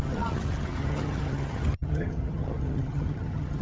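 Street noise on a wet road with faint voices, then after a sudden cut the steady low rumble of a bus engine heard from inside the bus, noticeably louder.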